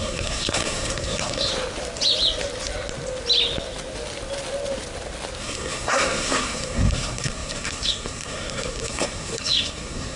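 Welsh springer spaniel puppies moving about and playing on artificial turf: scattered light taps and clicks, with about five short high chirps and a faint steady hum underneath.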